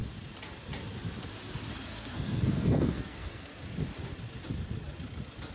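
Police van's engine running as it drives slowly past, a low uneven rumble that swells about halfway through.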